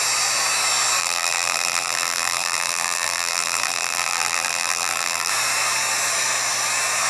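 Electric heat gun blowing hot air steadily: an even rush of air with a few steady whining tones over a low motor hum, aimed at the edge of a cracked iPad's glass to soften its adhesive. It cuts off suddenly at the very end as the gun is switched off.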